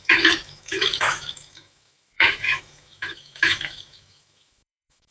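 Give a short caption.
Kitchen knife roughly chopping tomatoes on a wooden chopping board: about ten quick, unevenly spaced cuts, each a short sharp chop against the board.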